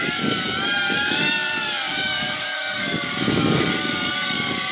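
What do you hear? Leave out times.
Electric ducted fans of an FV-31 Cypher VTOL model jet whining in several pitches that shift and glide.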